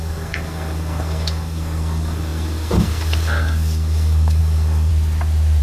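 A steady low hum, with scattered light clicks and one sharper knock about two and a half seconds in, as spark plug wires are handled and fitted onto the engine.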